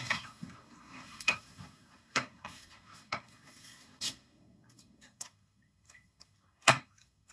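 Light clinks of small spice containers knocking against a dish as powdered spices are tipped into a bowl: a row of separate taps about a second apart, the loudest near the end.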